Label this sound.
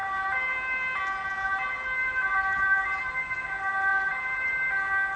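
siren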